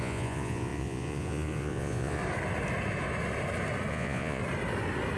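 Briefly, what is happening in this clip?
Hose-fed gas torch burner running at full flame with a loud, steady rushing hiss, its tone wavering up and down as the flame is swept over a small game carcass to singe off the fur.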